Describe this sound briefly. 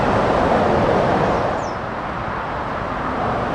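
Heavy lorries and cars passing on a dual carriageway: continuous engine and tyre noise of traffic, swelling and fading as each vehicle goes by, several times.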